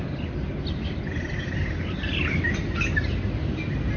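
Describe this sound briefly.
A shrike (pentet) singing on and on in short chirping notes and twittering phrases.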